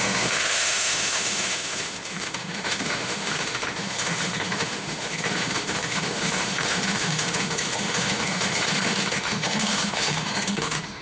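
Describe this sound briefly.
A RIBAO CS-610S+PRO coin sorter counting and sorting a load of mixed coins.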